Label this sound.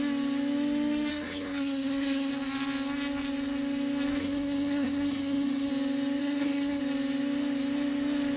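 drone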